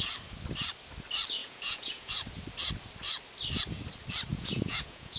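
Baby bird begging for food: short, high calls repeated about twice a second while it is being hand-fed.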